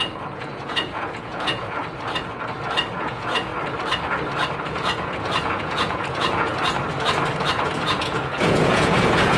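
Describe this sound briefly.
Single-cylinder diesel engine of a generator set being hand-cranked.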